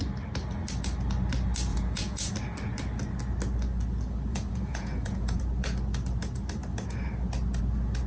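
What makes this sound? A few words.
tapping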